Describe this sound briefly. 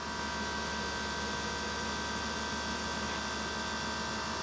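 The 2022 Toyota Tundra's rear air-suspension compressor whirring steadily as it pumps up the rear air springs to lift the truck into high mode.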